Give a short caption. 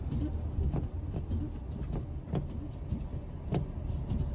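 Car driving on a snowy road heard from inside the cabin.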